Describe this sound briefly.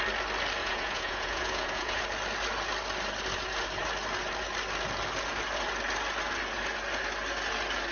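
Vibratory bowl feeder humming steadily while stainless steel billets rattle and clatter around its spiral track.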